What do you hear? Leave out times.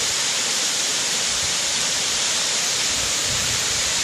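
Waterfall splashing into a pool: a steady, even hiss of falling water.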